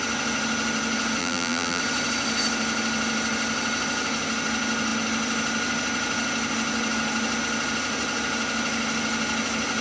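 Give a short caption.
CNC milling machine spindle running steadily while it turns a small brass part as a lathe, a constant motor hum and whine.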